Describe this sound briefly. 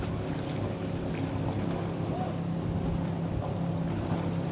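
Steady low drone of a motorboat engine out on the water, with wind gusting across the microphone in a few surges.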